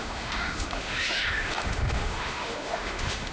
Stadspark, Antwerpen, België - Soundwalk in Stadspark Antwerpen
Soundwalk through Stadspark in Antwerp. I started my walk close to a skatepark and stayed there for a few minutes. Then I walked through the playground to the lake where they were feeding ducks and other birds. At the end I walked to the street. Only a 300m walk with different sound worlds. Also remarkable is a lot of languages: From "Plat Antwaarps" to Yiddish. It was recorded with an XY H4 stereo microphone. I used my scarf as wind protection